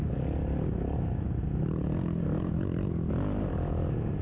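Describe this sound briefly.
Onboard sound of a racing sport ATV's engine running hard under throttle on a rough dirt trail, with rattles and knocks from the machine bouncing over the ground.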